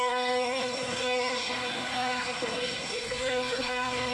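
CNC router spindle running with its carving bit cutting a zigzag relief into a hardwood board: a steady whine over the rasping noise of the cut.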